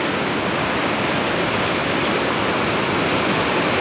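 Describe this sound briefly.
Ocean surf washing against a rocky shore: a steady, unbroken wash of noise with no distinct wave crashes.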